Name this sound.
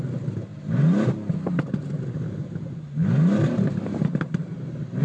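car engine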